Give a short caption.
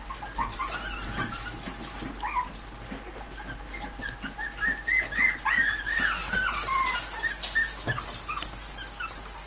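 A litter of Bichon Frisé puppies whimpering and yipping.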